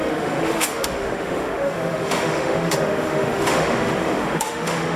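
Sharp clicks and clacks of a gas blowback AK-style airsoft rifle being handled and opened up, its parts knocking about half a dozen times over a steady background hum.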